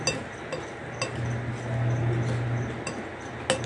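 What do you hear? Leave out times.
Metal spoon clinking against a glass bowl while scooping dry farofa, about four sharp clinks.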